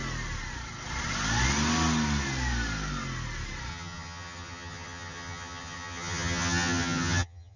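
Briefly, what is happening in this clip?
Mitsubishi Colt 1.5 three-cylinder diesel engine running at idle after fresh oil has been put in.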